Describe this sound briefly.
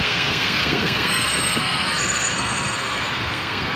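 City street traffic.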